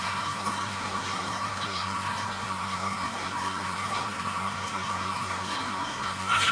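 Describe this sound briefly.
Munchkin mother cat licking her newborn kittens: faint wet licking sounds over a steady low hum.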